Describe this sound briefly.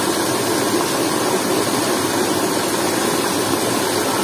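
Steady rush of falling water from a waterfall, an even hiss and roar that does not change.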